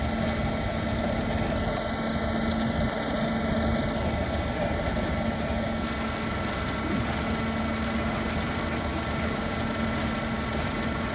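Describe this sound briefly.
Quarry chain saw machine for stone, a Dazzini TCI260VH, running steadily: a constant mechanical hum with a high whine held at an even level.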